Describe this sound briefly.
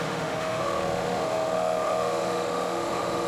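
Mercury 3.3 two-stroke outboard motor running steadily at a constant throttle.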